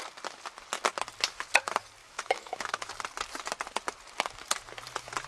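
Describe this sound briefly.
A knife cutting green vegetables on a wooden chopping board.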